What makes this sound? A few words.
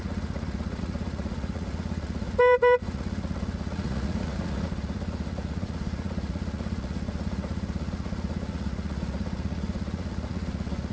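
motorcycle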